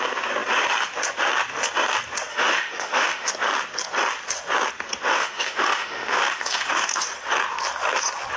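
Ice chunks coated in matcha powder crunched between the teeth in big bites: a steady run of sharp crunches, about three or four a second.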